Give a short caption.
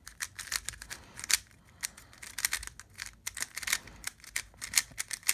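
Qiyi Thunderclap V3 M 3x3 speed cube turned rapidly by hand for its first turns out of the box: a quick, irregular run of plastic clicks and clacks as the layers turn. The layers are stiff, a little grindy and too tight, as a new cube is straight out of the box.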